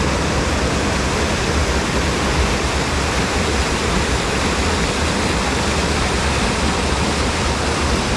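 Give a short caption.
Mountain stream water pouring down a small rocky cascade into a pool, a steady, loud rush of falling and churning water.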